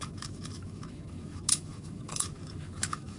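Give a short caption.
Light clicks and scrapes of a cover and its loose screws, sleeves and washer being handled and fitted onto an electric stroke actuator's housing. They come irregularly.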